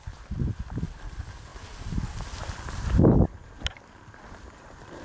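Wind rumbling on the microphone of a rider moving across open grassland on horseback, with irregular low thumps from the ride. A louder thump comes about three seconds in, followed by a sharp click.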